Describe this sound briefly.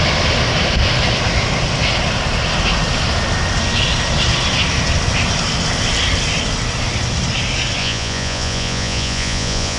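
An Airbus A350's Rolls-Royce Trent XWB turbofans at low takeoff thrust as the airliner climbs past.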